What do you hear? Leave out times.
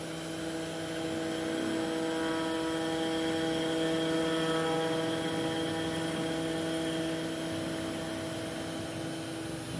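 Mini five-axis CNC machine running a carving program on a wooden blank.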